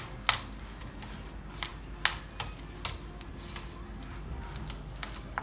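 A metal spoon stirs chopped peanuts and almonds into thick caramel in a ceramic bowl, making irregular light clicks and taps as it knocks against the bowl.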